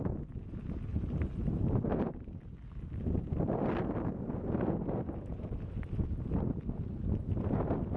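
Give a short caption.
Wind buffeting the microphone of a camera on a moving mountain bike: a loud rumble that keeps swelling and easing.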